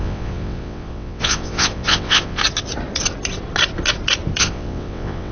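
A quick, uneven run of about thirteen sharp snips, starting about a second in and stopping some three seconds later.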